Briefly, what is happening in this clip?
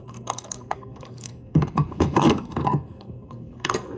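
Small plastic toys being handled: miniature gumball machines and a toy vending machine with little capsules.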